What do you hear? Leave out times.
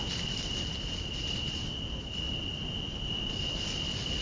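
A continuous high insect trill, like a cricket's, held at one steady pitch throughout, over scattered crackling rustles.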